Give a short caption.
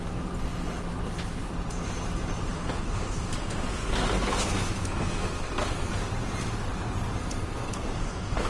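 Double-decker bus running along a road, heard from inside the cabin: a steady engine hum and road noise, with a few short knocks and rattles.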